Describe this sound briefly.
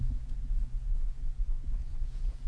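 Wind buffeting the microphone: a loud, gusty low rumble that rises and falls unevenly, with a few faint clicks of handling.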